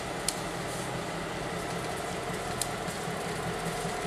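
EMD GP38-2 diesel locomotive's two-stroke V16 engine running steadily at low throttle as the locomotive creeps forward. A sharp click comes every couple of seconds from the wheels on the jointed rail.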